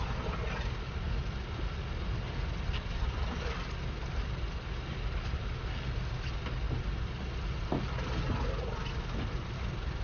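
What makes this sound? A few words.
boat engine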